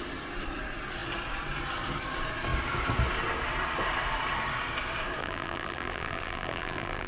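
Water rushing out of newly plumbed PEX supply lines turned on for the first time, sputtering as trapped air is purged from the system.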